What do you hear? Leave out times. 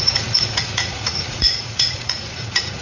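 A metal spoon scraping and clinking against a glass bowl as sweet and sour sauce is emptied into a frying pan of vegetables.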